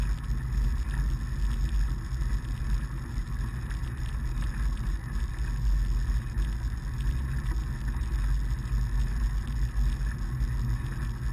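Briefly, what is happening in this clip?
Steady low rumble of a fatbike rolling over packed snow, heard through a handlebar-mounted action camera: tyre noise and wind on the microphone.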